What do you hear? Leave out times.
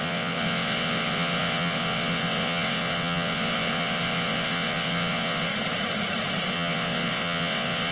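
Turbomeca Artouste IIIB turboshaft engine of an Aérospatiale SA 315B Lama helicopter running on the ground, a steady turbine whine.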